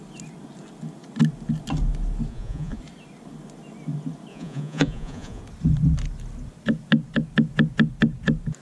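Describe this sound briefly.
Knocks and clatter from food preparation.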